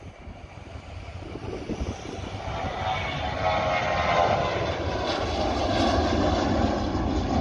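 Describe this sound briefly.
Jet airliner passing low overhead.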